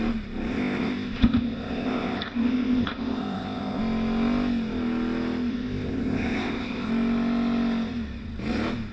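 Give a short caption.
Can-Am Outlander 850 XMR ATV's V-twin engine running under load through deep snow, revving up and dropping back several times as the throttle is worked.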